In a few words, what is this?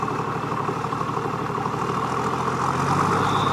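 diesel engine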